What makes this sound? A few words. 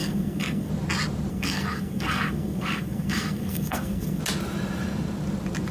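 marker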